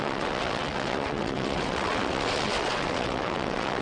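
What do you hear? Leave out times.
Wind buffeting a helmet-mounted camera's microphone on a fast downhill mountain-bike run, mixed with the steady rumble of tyres and bike over gravel and rocky dirt trail.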